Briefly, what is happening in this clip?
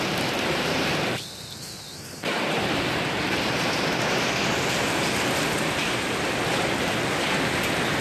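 Heavy rain pouring down steadily in a downpour from an early-season storm.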